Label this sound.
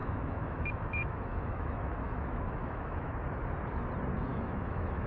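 transmitter timer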